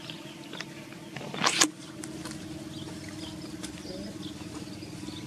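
A single loud splash about one and a half seconds in, as a swimming monkey ducks under the pond water, over a steady low hum.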